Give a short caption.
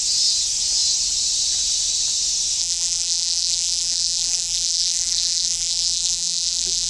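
A steady, high-pitched chorus of shrilling insects that pulses gently in level without stopping.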